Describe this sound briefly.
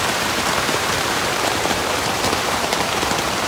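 Steady rain falling on the fabric of a Luxe Twinpeak tent, heard from inside: an even hiss scattered with many small sharp drop ticks.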